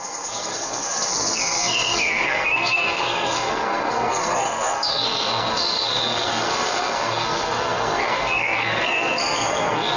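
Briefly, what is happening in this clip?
Several birds chirping and trilling over a steady background noise.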